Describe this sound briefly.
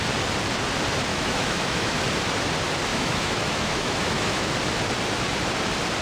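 Steady static hiss from an AM aircraft-band receiver (SDRplay RSP1 software-defined radio tuned to 125.575 MHz), with no transmission on the frequency.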